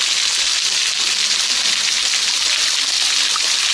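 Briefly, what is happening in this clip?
Water from a small waterfall falling over a rock ledge and splashing steadily into a shallow rock pool, an even hiss of running and spattering water.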